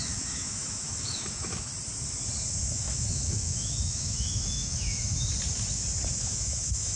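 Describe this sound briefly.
Steady high-pitched drone of an insect chorus.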